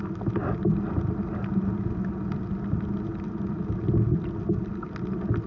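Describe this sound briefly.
Muffled underwater rumble and water noise heard below the surface, with scattered clicks and knocks and a few brief bubbly rushes.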